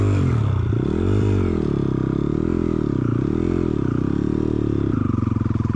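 Dirt bike engine revving up and down several times as the throttle is worked at low trail speed, then running steadier for the last second or so.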